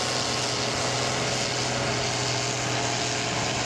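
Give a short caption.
An engine running steadily, holding the same pitch and level throughout.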